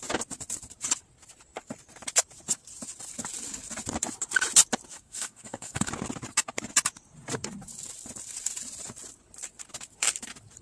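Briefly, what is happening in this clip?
Plastic cling wrap crinkling and rustling as portions of ground meat are wrapped by hand, in uneven spells of dense crackling with sharper crackles here and there and short lulls between.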